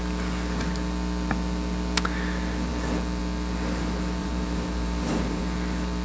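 Steady electrical mains hum from the microphone and sound system, with a couple of faint clicks.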